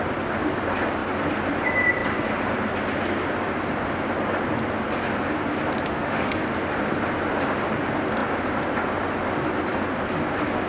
대한민국 서울특별시 서초구 반포4동 고속터미널 4층 - Seoul Express Bus Terminal, 4F, Old Escalator
Seoul Express Bus Terminal, 4F, old escalator making low clanging noise with no passenger around.
서울 고속버스터미널 경부선 4층, 오래된 에스컬레이터 소음
9 September 2019, 17:21